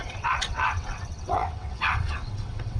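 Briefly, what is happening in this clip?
A dog barking several times, short barks in a loose run. A couple of sharp metal clicks come from parts being handled.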